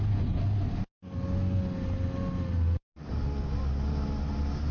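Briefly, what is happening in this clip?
Engine of a custom-built LuAZ off-roader running steadily under way.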